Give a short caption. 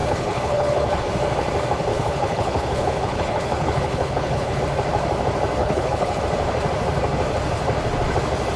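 A moving train running steadily on the rails, its wheels clattering at an even level throughout.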